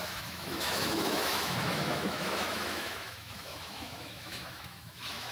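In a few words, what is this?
ocean waves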